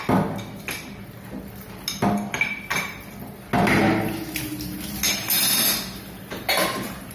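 Metallic clanks and clinks, about a dozen, some ringing briefly, as an old chrome wall-mounted kitchen sink mixer is unscrewed and worked off its wall inlets; the loudest knocks come about three and a half and five and a half seconds in.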